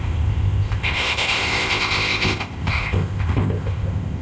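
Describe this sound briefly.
Mini excavator's diesel engine running steadily while it digs mud, getting louder as the hydraulics take load.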